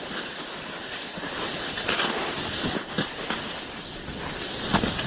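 Wind rushing over a GoPro's microphone during a ski run, with skis scraping over snow, the scrapes louder near the end.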